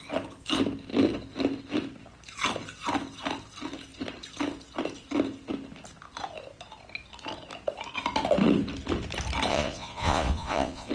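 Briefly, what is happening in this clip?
Clear ice cubes being bitten and chewed, a long run of irregular sharp crunches.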